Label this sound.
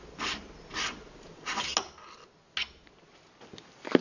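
hand reamer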